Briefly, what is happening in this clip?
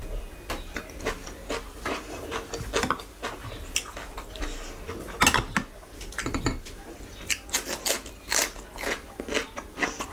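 Close-miked ASMR eating sounds: chewing and mouth sounds, with fingers mixing rice and curry against a plate. The sound is a run of irregular sharp clicks, with no steady background.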